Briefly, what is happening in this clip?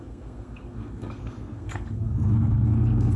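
Close-up chewing and biting of a sushi roll with a crunchy topping, with scattered sharp crunches and clicks.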